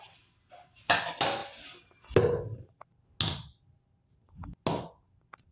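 Plastic skincare bottles and tubes set down one after another on a granite countertop: several separate knocks and short scrapes.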